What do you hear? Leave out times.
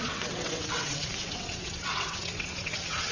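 Meat frying on a hot cooking surface with a steady sizzle.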